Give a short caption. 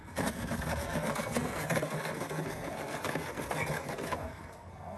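Plastic gallon jug and cardboard shaken and crushed hard.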